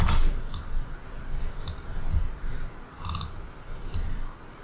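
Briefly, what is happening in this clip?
Computer mouse clicking and being moved close to the microphone: irregular clusters of sharp clicks with soft low thumps, in two busy stretches with a quieter gap between.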